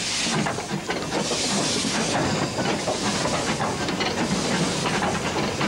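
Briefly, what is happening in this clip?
Small 0-6-0 metre-gauge steam tank locomotive shunting slowly: a continuous hiss of escaping steam, with irregular clanks and clicks from the engine and the wagons it is moving.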